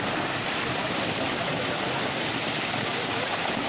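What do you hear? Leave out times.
Steady rushing noise of a landslide in heavy rain: mud, water and uprooted vegetation pouring down a saturated hillside into a flooded stream.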